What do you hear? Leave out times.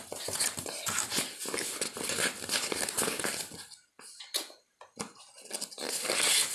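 Sheets of paper rustling and crinkling as they are handled, in two stretches with a brief lull between.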